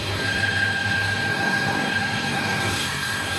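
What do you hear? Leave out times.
Table saw running and ripping wood strips, a steady motor hum under the noise of the blade cutting, louder in stretches as the stock is fed through.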